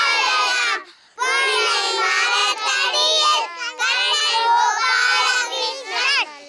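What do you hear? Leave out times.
A group of young children singing together in unison in high voices, in phrases with short breaks.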